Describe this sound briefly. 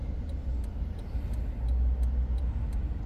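A car driving, heard from inside the cabin.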